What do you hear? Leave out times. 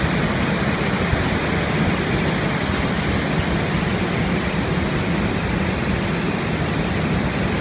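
Large waterfall pouring down stepped rock ledges into a plunge pool: a steady, full rush of falling water with no let-up.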